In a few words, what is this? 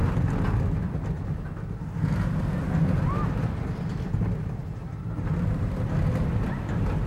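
roller coaster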